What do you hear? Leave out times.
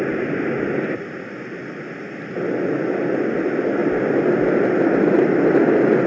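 Shaped noise from a customizable online noise generator, a deep, dull rush with its high frequencies turned off, layered with the generator's trees, ocean and wind background sounds.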